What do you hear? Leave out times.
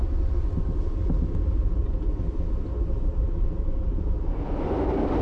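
Running noise of an Amtrak Viewliner II sleeping car on the move, heard from inside.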